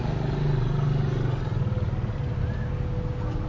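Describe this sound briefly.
Street traffic: vehicle engines running steadily.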